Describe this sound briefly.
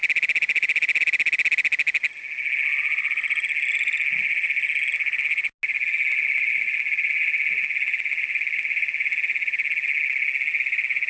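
Great Plains toads calling.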